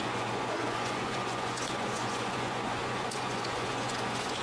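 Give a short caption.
A sheet of paper being folded and creased by hand, giving scattered short crinkles and ticks over a steady background hiss and low hum.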